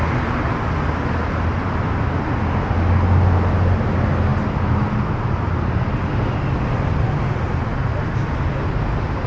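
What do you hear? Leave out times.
City street ambience beside a road: steady traffic noise from passing vehicles, with people's voices in the background.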